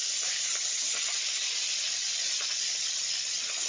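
Garlic paste sizzling in hot oil in a steel kadai: a steady hiss with a few light ticks.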